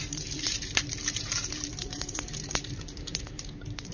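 Candy wrapper crinkling faintly as it is handled, with scattered small clicks and crackles.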